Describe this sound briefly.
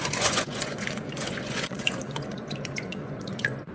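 Kitchen tap running into a stainless steel sink as whole fish are rinsed under it, the water splashing and spattering unevenly.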